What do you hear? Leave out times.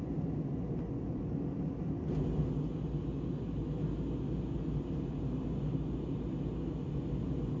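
Steady low cabin noise of an Airbus A320-family airliner in cruise: jet engines and airflow heard from a window seat beside the wing.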